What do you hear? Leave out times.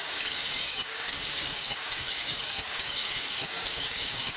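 Handheld angle grinder grinding the steel of a rusty meat cleaver blade, a steady high grinding hiss of the abrasive disc on metal.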